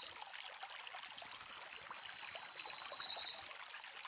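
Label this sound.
songbird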